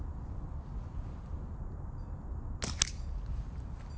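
A slingshot shot: two sharp cracks about a fifth of a second apart near the end, the bands snapping forward on release and then the steel ball striking beside the target. They sound over a steady low background rumble.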